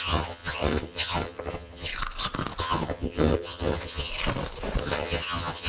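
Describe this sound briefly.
Close, loud crunching and scraping of packed white freezer frost, a dense run of crisp crackles with barely a pause.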